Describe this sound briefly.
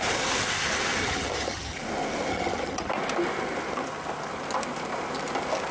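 An SUV's engine heard from a distance, revving up and easing off several times as it slides through snow, under a steady hiss.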